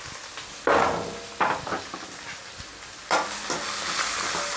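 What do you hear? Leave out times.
Chopped onions frying in hot oil with cumin, curry leaves and garlic in a steel pan: a steady sizzle, with the spatula scraping and clicking against the pan as they are stirred.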